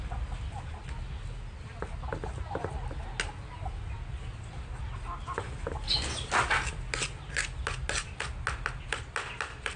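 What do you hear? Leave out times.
Metal spoon scraping and pressing against a ceramic bowl while mashing cooked purple yam.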